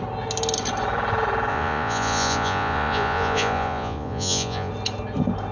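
Silver pocket watch case being opened by hand: short metallic clicks and scrapes as the hinged lids are pried open, and two soft handling knocks near the end. The watch's fast, faint ticking runs underneath.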